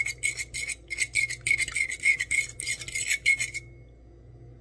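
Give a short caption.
A fork beating an egg mixture in a bowl: a few taps.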